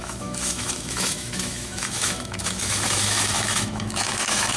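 Cardboard box of Jiffy corn muffin mix crinkling as it is tipped and the dry mix pours into a glass casserole dish. The rustle grows louder about halfway through, with a few sharp ticks near the end.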